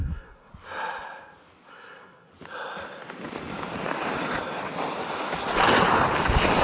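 Skis sliding over packed snow, with wind rushing over the microphone, building from about two seconds in as the skier picks up speed and loudest near the end.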